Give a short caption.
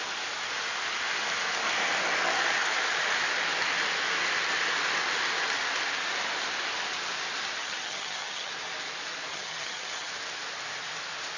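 Lionel O-gauge model train, a diesel locomotive hauling coal hoppers, rolling around a loop of track with a steady hissing rumble of wheels on rail.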